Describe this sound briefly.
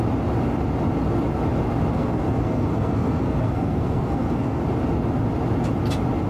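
X72500 diesel railcar under full power, heard from the driver's cab: steady engine and running noise on the rails.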